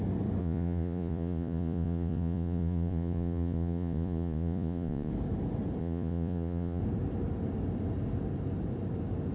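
Jet airliner's cabin noise in flight: a steady, loud drone of engines and rushing air, with a low hum underneath.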